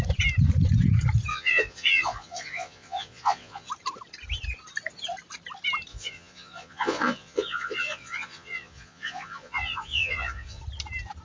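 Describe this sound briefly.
A pig eating from a bowl.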